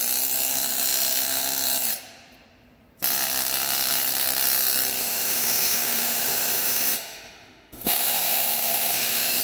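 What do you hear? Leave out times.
MIG welding arc buzzing and crackling.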